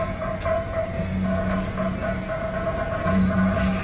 Jinghou St., Wenshan Dist., Taipei City - SoundMap20121128-4